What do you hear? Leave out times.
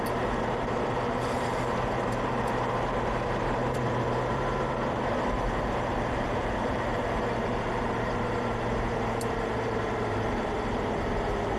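Audi R8's V10 engine cruising gently at steady low revs, with road and wind noise, heard inside the car's cabin.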